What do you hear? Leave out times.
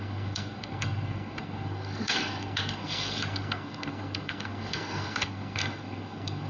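Small sharp clicks and snaps of a 1:32 diecast model car's opening doors and hinges being handled and swung open by hand, with faint rustling between them.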